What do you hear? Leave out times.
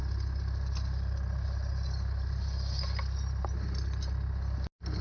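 Steady low engine rumble, with light clinking of broken window glass being handled and bagged.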